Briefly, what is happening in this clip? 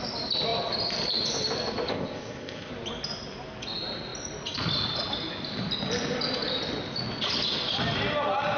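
A basketball bounces on a wooden sports-hall floor with a hall echo: single knocks during the free throws.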